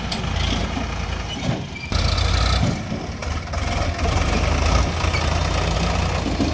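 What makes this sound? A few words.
diesel engine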